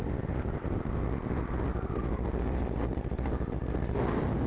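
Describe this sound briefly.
Brixton Rayburn motorcycle engine running steadily.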